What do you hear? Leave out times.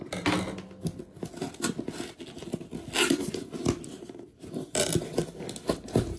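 Cardboard shipping box being opened by hand, with packing tape torn off. A run of short scrapes and knocks.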